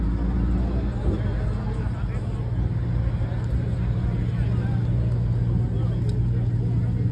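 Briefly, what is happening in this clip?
Low, steady rumble of car engines idling, with a crowd of people talking over it.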